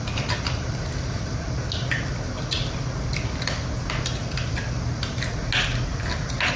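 Scattered light clicks and taps of utensils against dishes during a meal, about a dozen in all, the loudest a little before the end, over a steady low hum.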